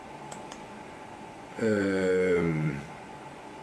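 A man's voice holding one drawn-out vowel, a hesitation sound, for about a second near the middle, its pitch sinking slightly. Otherwise low room sound with two faint clicks near the start.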